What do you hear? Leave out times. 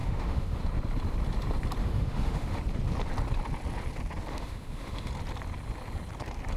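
Mountain bike rolling downhill at speed over dirt and loose gravel: a steady rumble of tyres on the surface, with frequent clicks and knocks from the bike's rattling parts.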